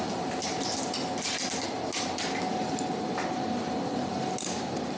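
Steel surgical instruments being handled, giving scattered sharp metallic clicks and clinks, the loudest near the end, over a faint steady tone.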